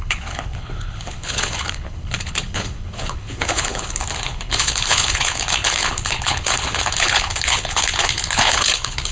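Plastic packaging being handled and opened, crinkling in a steady run of small crackles that grows denser about four and a half seconds in.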